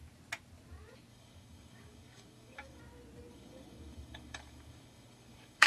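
Sparse light clicks and taps of a wrench and metal parts being handled on a bare chainsaw crankcase while the degree wheel is turned by hand, with one sharper click just before the end.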